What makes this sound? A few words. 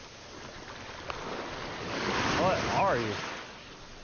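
ocean waves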